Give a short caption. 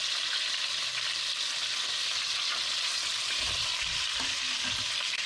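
Hot oil sizzling in a stainless steel pot of deep-fried chicken pieces, with a few light clicks as metal tongs lift the pieces out. The sizzle slowly dies down, the burner having just been turned off.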